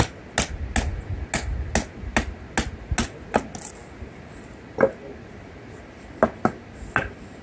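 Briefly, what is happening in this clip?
Hatchet chopping a wooden spoon blank held upright on a wooden block.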